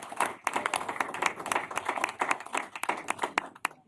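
Applause from a roomful of people, clapping that thins out to a few last scattered claps near the end.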